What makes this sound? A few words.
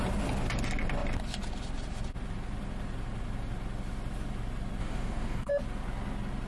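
car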